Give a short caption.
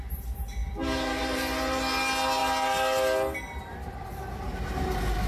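BNSF diesel locomotive horn sounding for a grade crossing: a short blast.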